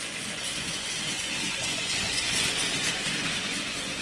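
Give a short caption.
Battery-powered Plarail 100 Series Shinkansen toy train running on plastic track.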